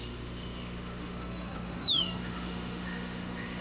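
A small bird chirping and whistling, in two short runs of high notes with a falling whistle about two seconds in, over a steady low hum.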